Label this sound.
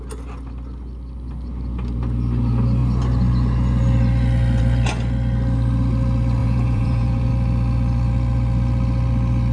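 excavator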